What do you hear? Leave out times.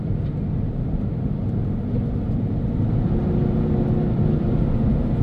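Truck driving with its windows down: steady engine, tyre and wind noise in the cab, growing slightly louder.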